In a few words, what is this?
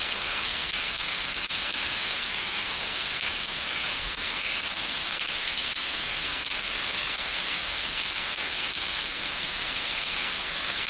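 rain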